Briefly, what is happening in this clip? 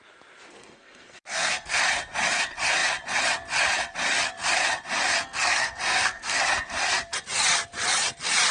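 Six-foot two-man crosscut saw cutting through a log, a saw that cuts in both directions.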